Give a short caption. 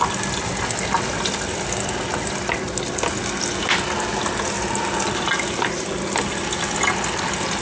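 Kitchen faucet spray running onto a cylindrical metal mesh vent filter and a sink basin, a steady hiss of water.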